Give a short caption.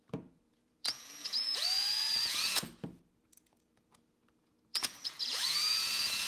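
Small power screwdriver backing out two Phillips screws, one after the other.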